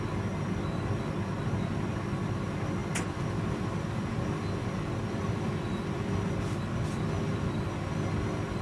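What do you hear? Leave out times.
Hotpoint 9310A tumble dryer running: a steady motor hum with the drum turning and tumbling the load. A faint high whine wavers throughout, and a few sharp clicks come now and then.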